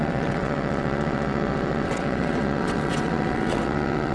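A steady machine hum made of several held tones, with a few faint short clicks.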